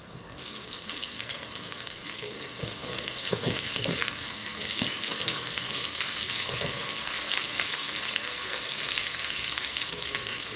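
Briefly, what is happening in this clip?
Marinated chicken pieces deep-frying in hot oil in a kadai.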